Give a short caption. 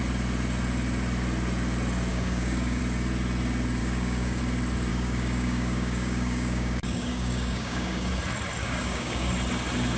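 Compact tractor engine running steadily at a constant speed.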